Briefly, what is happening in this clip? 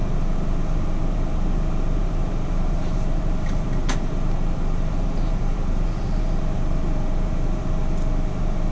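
Steady low hum of a BGA rework station's cooling fan running after the reflow heat is stopped.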